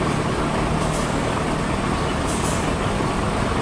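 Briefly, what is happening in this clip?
Heavy diesel dump truck engines running steadily.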